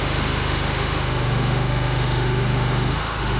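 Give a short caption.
Homemade tracked mini excavator's engine running and driving its hydraulic pump while the boom and bucket are worked.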